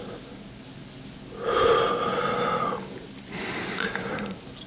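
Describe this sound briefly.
A person breathing softly right at a binaural microphone: three slow breaths.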